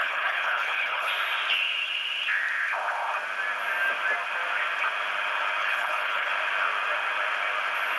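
Shortwave receiver hiss and static from an ICOM IC-PCR1000 in lower sideband with a narrow 2.8 kHz filter on the 40-metre amateur band. The noise changes abruptly twice, about one and a half and two and a half seconds in, as the receiver is tuned down in 1 kHz steps between stations. A faint thin whistle sits in the noise for a moment about three and a half seconds in.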